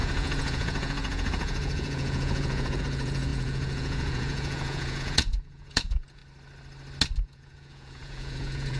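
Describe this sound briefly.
Helicopter engine and rotor drone heard inside the cabin, a steady low hum, broken by rifle shots.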